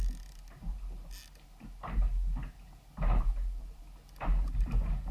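Sea water slapping and knocking against the hull of a plastic fishing kayak in irregular thumps about every second or two, over a steady low wind rumble on the microphone.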